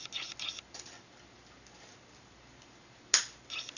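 Scissors snipping through wire-edged ribbon in a few short crisp cuts and rustles, then a single sharp click near the end.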